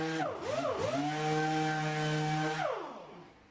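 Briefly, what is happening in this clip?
Air-powered sander sanding filler on a plastic bumper.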